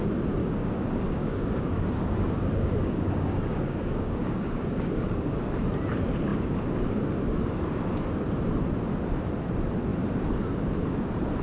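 Wind blowing across the microphone over the wash of sea surf: a steady, fairly loud noise, heaviest in the low end, with irregular gusts.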